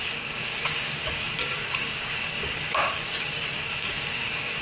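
Pork belly cubes and onion sizzling steadily in a stainless steel pot as they are stirred with a plastic spatula, with light scraping clicks and one sharp knock of the spatula against the pot about three seconds in.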